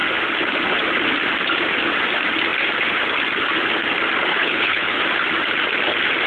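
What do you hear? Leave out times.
Steady rain falling, with scattered drops ticking close by now and then.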